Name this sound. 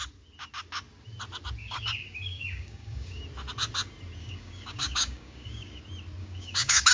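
woodpecker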